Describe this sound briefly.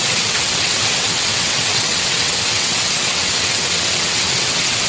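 Waterfall pouring steadily, a constant even noise of falling water.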